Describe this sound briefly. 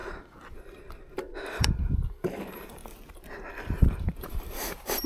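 A mountain biker breathing hard after a steep climb: panting, with several long sighing exhales that fall in pitch. Scattered knocks and rattles come in between.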